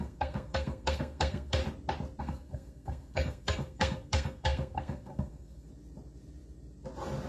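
Fingertips pressing and patting pizza dough out in a round metal pan, giving dull knocks about four times a second that stop after about five seconds. A brief soft rustle follows near the end.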